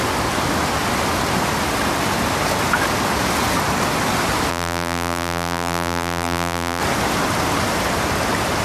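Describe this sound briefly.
River rapids rushing steadily over granite rock.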